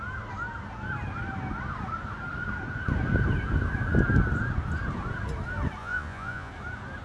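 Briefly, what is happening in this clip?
Several emergency vehicle sirens sounding at once, one in a fast yelp and another in a slow rising-and-falling wail, over a low rumble.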